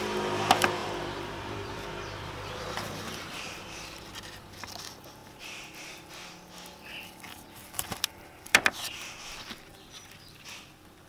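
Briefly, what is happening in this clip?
Soft handling of aglaonema stems and roots on a tray of soil and rice husks, with a few sharp clicks from the knife and stems knocking the tray.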